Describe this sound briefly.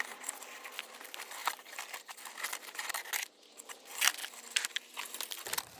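Dense rustling and crackling of leaves and twigs being brushed and pushed about.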